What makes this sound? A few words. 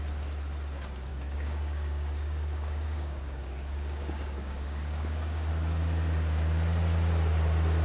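vehicle engine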